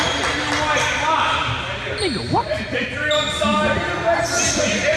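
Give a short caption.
A basketball being dribbled on a hardwood gym floor during play.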